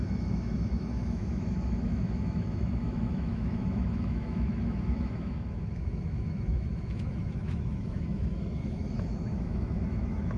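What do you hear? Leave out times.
Cabin noise of a British Airways Airbus A380 taxiing: a steady low rumble from its Rolls-Royce Trent 900 engines at low thrust and the rolling gear, with a faint high whine.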